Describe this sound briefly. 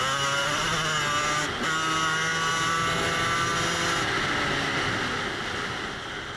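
1986 Kawasaki KX125 two-stroke single-cylinder motocross engine being ridden. It revs up again and again, its pitch climbing and breaking off at each gear change.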